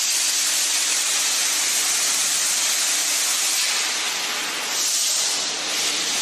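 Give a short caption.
Burmeister & Wain 884-VF-150 stationary diesel engine running just after start-up: a loud, steady hissing noise with a slow, even pulse.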